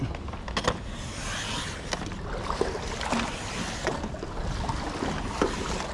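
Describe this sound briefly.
Pool water sloshing and splashing as a cleaning tool on a long pole is worked through it, with many sharp clicks and knocks scattered irregularly throughout.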